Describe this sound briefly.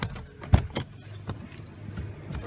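Handling noise from a handheld phone being moved about.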